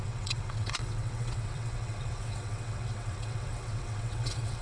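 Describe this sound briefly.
Bearded dragon biting and chewing lettuce: irregular crisp crunches and clicks.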